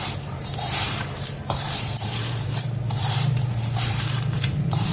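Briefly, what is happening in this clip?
A hand squeezing and kneading soft mashed ripe banana into flour and sugar: a run of irregular soft squelching and rustling strokes, over a steady low hum.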